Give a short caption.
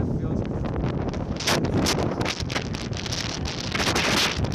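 Wind buffeting a phone's microphone in loud, rough gusts.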